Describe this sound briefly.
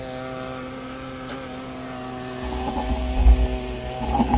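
Two-stage snowblower's gas engine running steadily.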